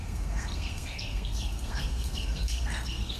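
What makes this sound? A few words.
birds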